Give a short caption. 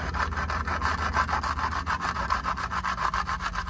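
Hand trowel shaving partly set cement repair mortar on a vertical patch.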